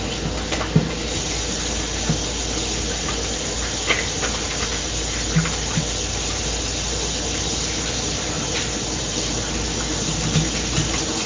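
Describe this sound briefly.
A few light knocks.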